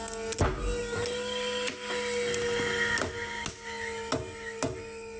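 Pull-test rig's motor whining steadily, its pitch sagging slightly, as it slowly loads a rope through a Petzl GriGri belay device and carabiner. About eight sharp cracks and creaks come from the rope and knots tightening under the rising load.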